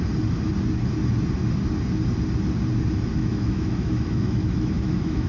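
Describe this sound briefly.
Boeing 757-300 with its Rolls-Royce RB211 engines running: a steady rumble with a low hum that does not change.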